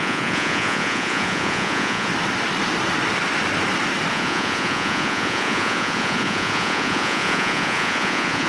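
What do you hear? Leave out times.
A rain-swollen river in flood, its muddy water rushing over rocks and down small rapids in a steady, even rush of turbulent water.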